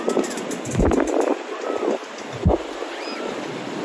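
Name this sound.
surf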